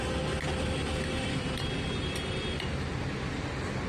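Outdoor background noise: a low steady rumble with light sharp ticks about every half second for the first three seconds.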